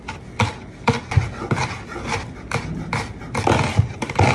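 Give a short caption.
Kitchen prep sounds: quick knocks and clicks, among them a knife chopping jalapeño peppers on a wooden cutting board.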